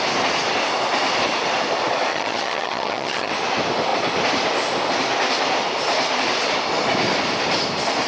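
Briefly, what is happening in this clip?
Long container freight train hauled by an EF210 electric locomotive passing at speed.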